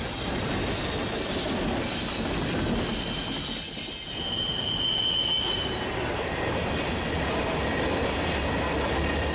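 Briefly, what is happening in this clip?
Freight train of double-stack container cars, gondolas and boxcars rolling past. Its steel wheels make a steady rumble on the rails, with brief high-pitched wheel squeals now and then.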